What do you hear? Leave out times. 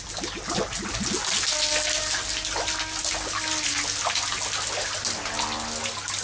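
Water splashing and dripping in a well as a clay pot on a rope is dipped and drawn up, with many small irregular splashes and trickles.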